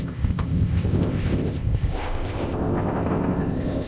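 Strong wind buffeting the microphone over the wash of open sea around a drifting boat, with a couple of light clicks in the first second.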